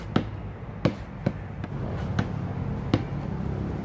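Basketball being dribbled on a concrete slab: about six separate bounces at an uneven, hesitant pace.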